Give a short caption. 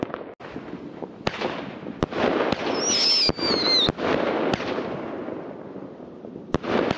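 Consumer firework cake firing: a rapid string of bangs and crackling over a continuous hiss.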